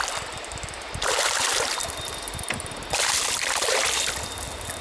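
A hooked smallmouth bass thrashing at the water's surface: two bursts of splashing, about a second in and again about three seconds in.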